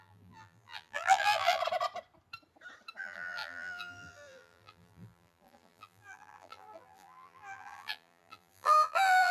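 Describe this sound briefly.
Roosters crowing again and again, about six calls spread out with quiet gaps, some faint and some close and loud.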